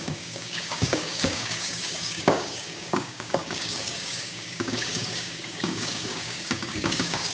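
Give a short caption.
Handling and knocking of plastic basins in a stainless steel sink.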